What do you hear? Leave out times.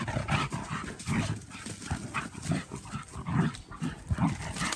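Several German Pinschers vocalizing as they play-fight and chase one another, in short repeated bouts of dog noises mixed with scuffling.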